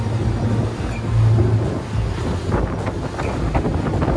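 Wind buffeting the microphone over the steady drone of a power catamaran's engines and the rush of water along the hulls as the boat runs at speed.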